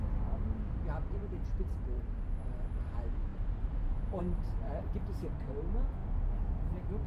Cathédrale Saints-Michel-et-Gudule, Place Sainte-Gudule, Bruxelles, Belgium - cathedral between money and money...
Excerpts from a nightly walk through Brussels with Stephaan; a bit of out-door tourism during a study trip on EU migration-/control policy with Iris and Nadine of v.f.h.